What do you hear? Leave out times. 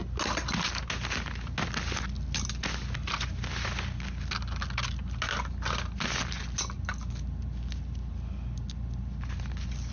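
Small plastic toys and paper being handled and set down on a hard surface: a long irregular string of sharp clicks and taps.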